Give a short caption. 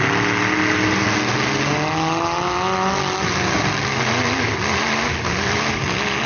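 Demolition derby cars' engines revving hard, rising and falling over and over as the wrecks push and ram each other in the mud, with a few sharp knocks of metal hits.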